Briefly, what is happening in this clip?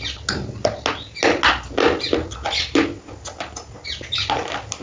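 Close-miked chewing of pieces of white shale stone (slate-pencil type): crisp crunches that come in short bursts with pauses between them.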